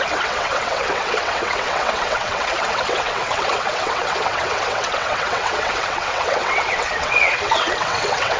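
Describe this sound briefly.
Steady rushing and trickling of a running stream.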